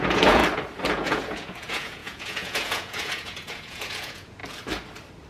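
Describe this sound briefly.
Plastic shopping bag and tote bag rustling and crinkling as candles are unpacked from them.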